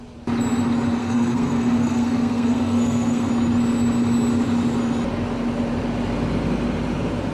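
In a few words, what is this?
truck engine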